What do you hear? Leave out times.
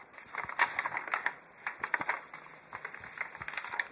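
Paper rustling and crinkling as a folded gliding chart is opened out, its panels flipped and folded back by hand.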